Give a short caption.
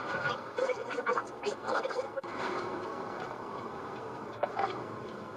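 Steady road and engine noise heard from inside a car cabin at highway speed, fairly quiet, with a few faint snatches of talking.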